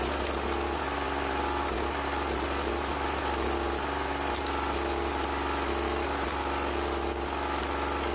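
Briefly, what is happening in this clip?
Small gasoline engine of a 22-ton Rugged Made log splitter, running steadily to drive its hydraulic pump.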